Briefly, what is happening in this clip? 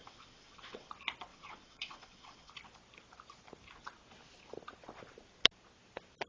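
Chewing and crunching: irregular short clicks and crunches, with a few sharper, louder snaps among them.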